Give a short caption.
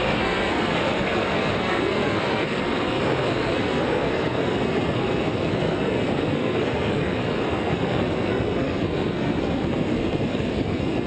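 Steady rush of wind and engine-and-propeller noise from an Airborne XT Tundra ultralight trike in cruising flight, heard through a camera mounted on its wing.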